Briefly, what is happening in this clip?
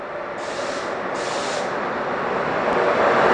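Electric locomotive and its passenger coaches running past along the platform.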